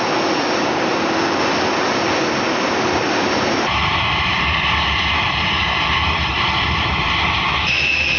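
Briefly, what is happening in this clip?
Steady jet aircraft noise.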